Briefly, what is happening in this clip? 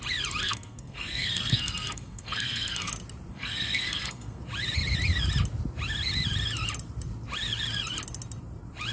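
Fishing reel under load from a hooked fish, its drag squealing and its gears ratcheting.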